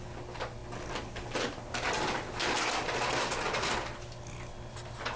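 Hand rubbing and scratching a cat's chin and cheek fur at close range: irregular rustling swishes, strongest in the middle, over a steady low hum.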